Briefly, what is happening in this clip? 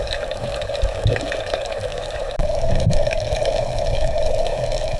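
Underwater sound picked up by a camera in the sea: a steady watery hiss with fine scattered crackles and clicks.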